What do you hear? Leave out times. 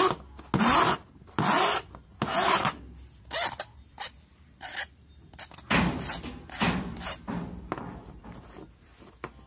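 Hand file rasping back and forth across the cut rim of a small steel tomato paste can, deburring the edge left by a rotary-tool cutting wheel.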